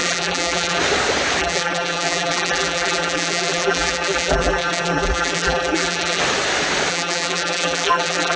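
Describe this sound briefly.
Stones clacking against each other now and then as they are set by hand into a dry stone wall, about a dozen sharp knocks. Under them is a steady rush of running water.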